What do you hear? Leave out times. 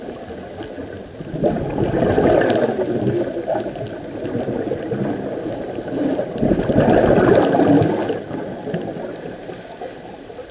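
Scuba diver's regulator underwater.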